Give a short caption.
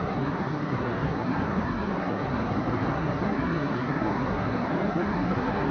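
Air rushing over a Hobbyking Breeze model airplane in flight, heard on its onboard camera, with a faint steady high-pitched whine on top.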